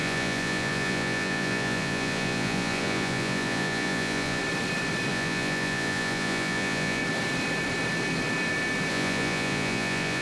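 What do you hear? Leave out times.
F-104 Starfighter's J79 turbojet running steadily, a loud rushing noise with a high, unchanging whine, echoing inside the hardened aircraft shelter.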